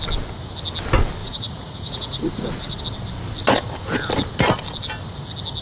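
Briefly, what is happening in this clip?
Crickets chirping steadily, broken by a few sharp strikes of a spade into the ground.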